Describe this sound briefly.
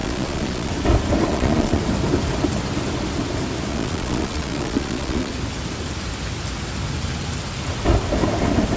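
Steady rain with thunder.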